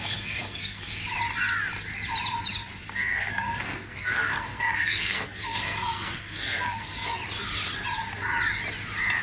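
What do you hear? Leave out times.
Many birds calling at once, house crows cawing among them: a dense stream of short overlapping calls over a low steady hum.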